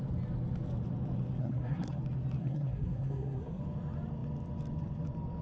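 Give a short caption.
Cabin sound aboard a 2009 MAN 18.310 HOCL-NL city bus running on compressed natural gas, with a ZF Ecomat automatic gearbox. The engine makes a steady low hum that swells slightly a few times, with a faint whine above it.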